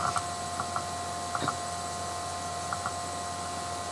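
Steady electrical hum, with a few faint light clicks of a plastic eyeshadow compact being handled, mostly in the first second.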